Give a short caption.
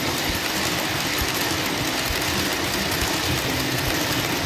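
A Williams O-gauge GG1 locomotive and its passenger cars running on three-rail tubular steel track laid on plywood. The wheels make a steady rolling rail noise.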